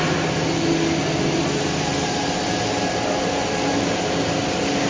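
Steady machine hum: an electric motor running with a faint low drone under an even noise, no load changes or strikes.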